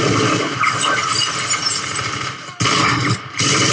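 Automatic rifle fire in a TV-drama shootout, in dense strings of shots that break off briefly twice near the end.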